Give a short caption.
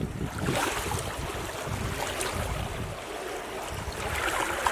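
Small waves lapping and splashing on a pebbly lake shore.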